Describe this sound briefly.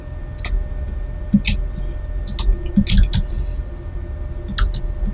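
Computer keyboard keys and mouse buttons clicking, a dozen or so sharp, irregular clicks with a few in quick succession.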